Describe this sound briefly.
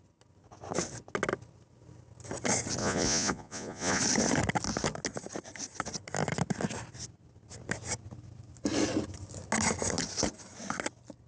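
Handling noise from a camera being set up by hand.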